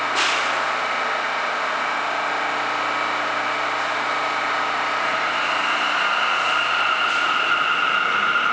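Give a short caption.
R179 subway train standing at a platform, its on-board equipment giving a steady hum made of several steady tones.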